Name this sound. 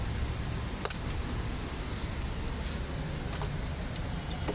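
hand tools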